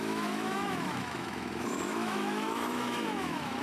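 Honda CRF450 single-cylinder four-stroke engine on a go-kart being revved up and down a few times, its pitch rising and falling with each blip of the throttle.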